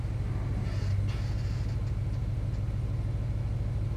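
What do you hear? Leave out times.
Pickup truck engine running with a steady low hum.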